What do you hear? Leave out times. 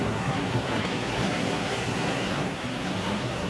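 Sea surf: waves washing up on a sandy beach, a steady rushing wash of water.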